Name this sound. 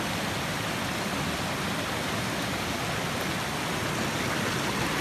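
waterfall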